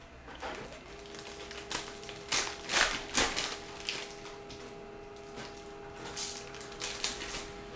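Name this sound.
card pack wrapper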